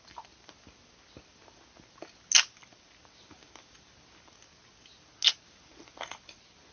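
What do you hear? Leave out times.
Close-miked chewing and biting of roast chicken wings, with irregular sharp mouth clicks scattered throughout.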